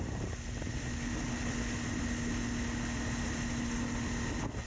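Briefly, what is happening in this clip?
Motorcycle engine running at road speed under heavy wind rush on the microphone.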